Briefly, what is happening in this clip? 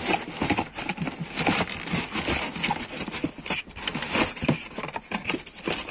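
Tissue paper rustling and crinkling and a cardboard shoe box being handled, as a sandal is packed back into the box and the lid is closed, with irregular small taps and scrapes throughout.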